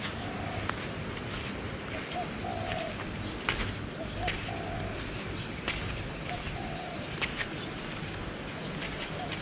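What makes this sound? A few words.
dove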